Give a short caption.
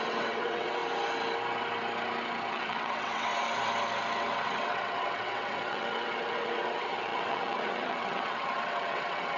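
Wood lathe's electric motor running steadily with a hum of several fixed tones while no cut is being made.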